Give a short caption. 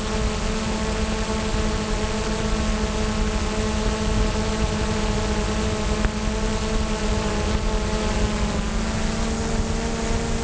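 DJI Mavic quadcopter's propellers and motors whining steadily in flight, over a low rumble.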